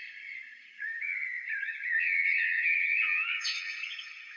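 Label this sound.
bird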